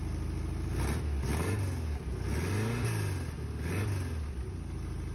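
Porsche 914 engine shortly after a cold start, idling, then revved in a quick series of five or six blips, its pitch rising and falling with each, before settling back to a steady idle.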